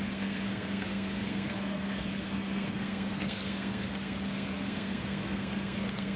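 Steady cabin noise inside an Embraer 190 taxiing with its turbofan engines at idle: a constant low drone with an even rushing hiss over it.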